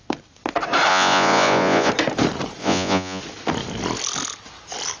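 A man's loud, rough grunting and snorting, pig-like enough to pass for a wild boar over a telephone line, loudest about a second in, with a few short knocks at the start.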